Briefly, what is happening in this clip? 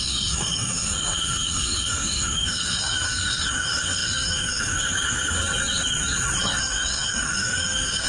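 Night insect chorus of crickets and other insects: steady high-pitched ringing.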